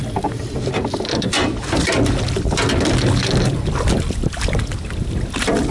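Irregular knocks and clatter of gear being handled in a small fishing boat, over wind noise on the microphone.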